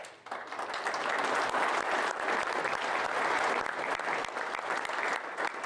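Audience applauding, the clapping building up over the first second and then holding steady, with a few close, sharp claps standing out.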